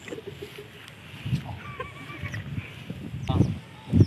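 An animal call: one wavering, pitched call of under a second about two seconds in, and a shorter call near the end, over low rumbling.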